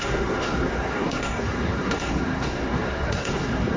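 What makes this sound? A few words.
clicks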